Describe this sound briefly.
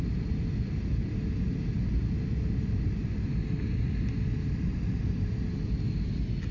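Jet airliner cabin noise in flight: a steady low rumble of engines and rushing air, with a faint steady hum over it.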